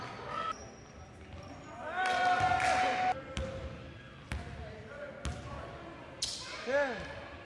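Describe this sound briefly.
Live court sound of a pickup-style basketball game in a large gym: a basketball bouncing on the hardwood floor in sharp, irregular knocks, with players' indistinct voices and calls, all ringing in the hall's echo.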